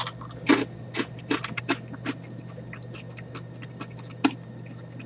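Chewing and crunching of a boiled-and-dehydrated red palm weevil larva (sago worm): irregular soft crunches, thickest in the first two seconds or so, then a few scattered ones.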